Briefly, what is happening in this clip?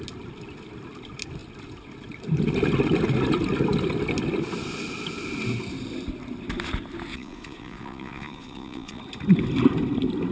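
Scuba regulator breathing underwater.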